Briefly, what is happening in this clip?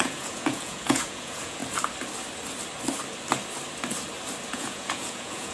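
Wet crushed slate-pencil clay being stirred and squeezed by hand in water in a plastic tray.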